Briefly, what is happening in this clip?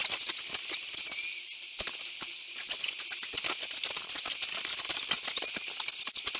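Sounds of a person exercising barefoot on carpet, sped up sixteen-fold into a fast, dense, high-pitched chatter of clicks and squeaks.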